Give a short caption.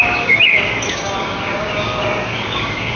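Small birds chirping repeatedly.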